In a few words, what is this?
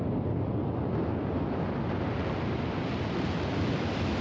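jet engine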